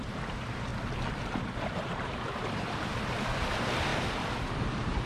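Sea waves washing and breaking against shoreline rocks, with wind rumbling on the microphone. A wave surge swells up about three and a half seconds in and eases off.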